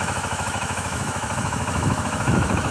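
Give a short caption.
Kamco walk-behind power tiller's single-cylinder diesel engine running steadily as its rotary tiller works through flooded paddy mud.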